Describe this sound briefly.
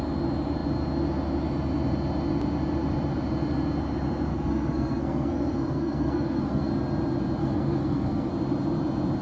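Airliner cabin noise: the steady sound of the engines and rushing air heard inside the passenger cabin, heaviest in the low range, with a faint high whine above it.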